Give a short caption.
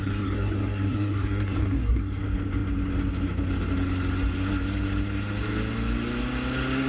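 Four-cylinder ministock race car engine running hard under race load, heard from inside the cockpit.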